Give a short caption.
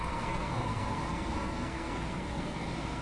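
Helicopter flying past at a distance, a steady drone.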